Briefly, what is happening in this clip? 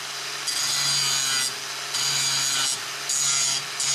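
Handheld angle grinder running while its disc grinds down the weld and edges of a repaired snowmobile rear-skid rail, smoothing the track-adjustment slot. A harsh scraping hiss sits over the steady motor hum.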